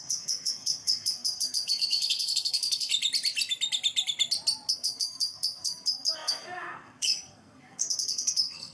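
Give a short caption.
Caged lovebird singing with sharp, high chirps.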